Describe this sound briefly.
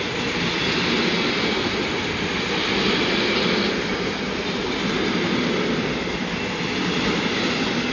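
Freight train of high-sided box wagons rolling slowly past, wheels clattering over the rail joints.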